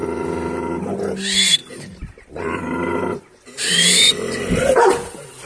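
Female shepherd dogs growling at each other over food. A long low growl breaks into sharp snarls about one and a half and three and a half seconds in, and the loudest snarl comes about five seconds in.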